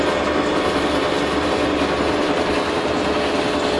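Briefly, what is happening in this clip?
Profitmil turret milling machine running, its spindle turning a cutter into a crankshaft web to mill a hole.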